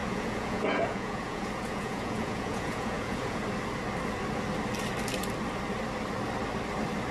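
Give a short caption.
Butter sauce with garlic, onions and seasonings simmering in a pot on the stove, a steady even sizzle.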